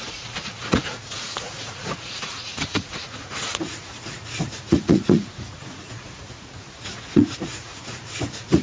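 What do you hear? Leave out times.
Dull thumps and knocks of hand work.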